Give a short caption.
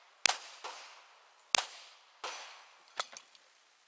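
A string of about ten semi-automatic pistol shots, fired unevenly with several in quick pairs, each trailing off in a short echo.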